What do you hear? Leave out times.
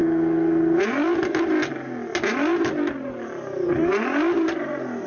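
Nissan GT-R R35's twin-turbo V6 revved hard while parked.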